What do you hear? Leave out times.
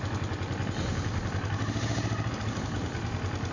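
Kawasaki Ninja 250 parallel-twin motorcycle engine running steadily at low speed in slow traffic, under an even hiss of wind and road noise.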